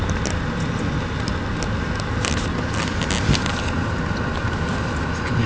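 Steady low rumble of a car engine running, heard from inside the car, with scattered light clicks and taps over it.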